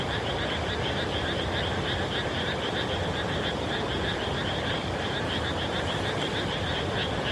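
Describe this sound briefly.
Chorus of many frogs calling at once, dense overlapping rapid croaks that run on without a break.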